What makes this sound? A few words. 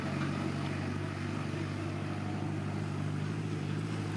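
engine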